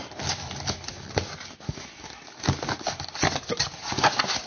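Cardboard trading-card blaster box being torn open and handled: irregular ripping, crinkling and knocks of the packaging.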